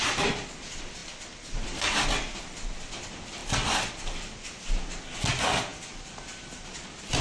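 Knife slicing a rolled log of dough and knocking on a wooden board, a sharp knock every second or two, often two close together.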